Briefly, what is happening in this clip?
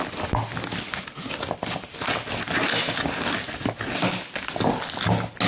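A plastic courier mailer being handled and opened by hand: continuous irregular crinkling and crumpling of the packaging.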